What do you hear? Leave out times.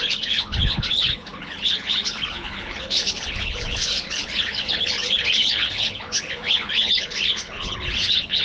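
A flock of budgerigars chattering: a continuous, dense mix of chirps, warbles and squawks from many birds at once.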